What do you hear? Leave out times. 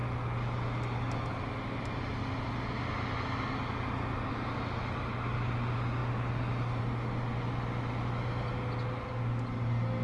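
Steady low drone of a cargo ship's deck machinery as its crane hoists a railcar off the quay.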